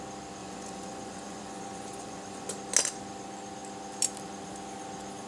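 A few sharp clicks and taps of small hard craft tools being handled against a hard floor, once about two and a half seconds in, a quick cluster just after, and once more about a second and a half later, over a steady background hum.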